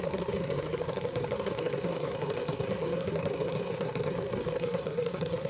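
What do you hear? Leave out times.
Mini bike's small gasoline engine running steadily with a fast, even beat.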